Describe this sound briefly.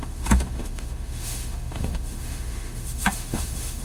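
Scattered metallic clicks, taps and scrapes of hand tools working against the car's oil pan and underbody.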